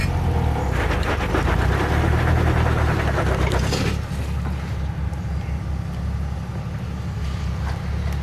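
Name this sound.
vehicle engine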